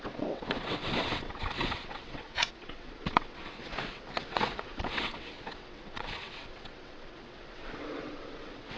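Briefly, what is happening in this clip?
Handling noise: rustling and scattered sharp clicks and knocks as the camera is moved about, over a steady hiss.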